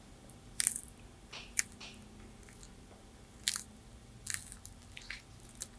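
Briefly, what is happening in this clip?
A tortoise biting and crunching through food, a string of about ten short, irregularly spaced crunches.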